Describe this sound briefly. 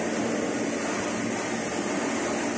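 PLT-SRMS150 mini maize sheller, driven by a 1.5 HP single-phase electric motor, running steadily while shelling corn cobs. A loud, even machine noise with no breaks.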